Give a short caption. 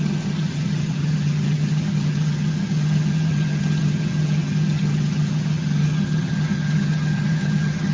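A motor running steadily with a low drone, over a faint hiss of artificial rain falling from a rain machine.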